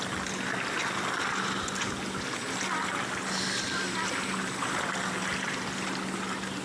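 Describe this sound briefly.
Open-air waterside ambience: a steady low hum under a wash of wind and water noise, with scattered faint distant voices and a few light clicks.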